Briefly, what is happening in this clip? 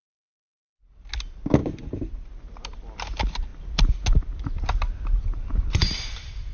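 Suppressed submachine gun being handled between strings of fire: rustling and bumping on the head-worn camera's microphone with a quick series of sharp metallic clicks and clacks.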